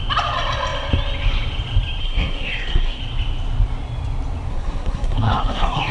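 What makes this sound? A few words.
turkey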